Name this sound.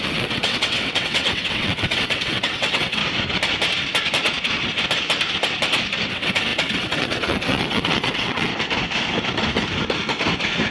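train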